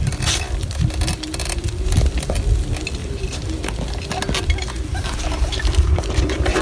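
Hoverboard go-kart driving over asphalt: a faint steady hum from its electric hub motors over tyre and frame noise, with scattered clicks and a low rumble.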